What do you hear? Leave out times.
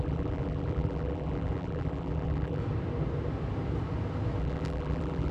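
Loud, steady rushing noise, heaviest in the low end, holding unchanged throughout.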